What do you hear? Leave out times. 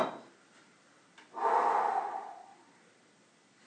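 A couple of sharp clicks or knocks early on.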